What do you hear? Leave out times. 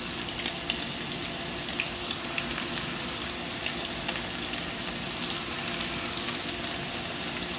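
Breaded channel catfish pieces deep-frying in hot oil in a skillet: a steady sizzle with frequent sharp pops and crackles, growing slightly louder as more pieces go into the pan.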